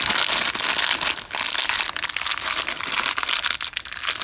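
Thin plastic doll wrapper crinkling and crackling in irregular bursts as hands squeeze and pull at it to open it.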